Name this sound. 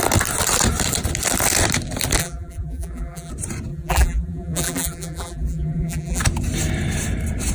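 booster pack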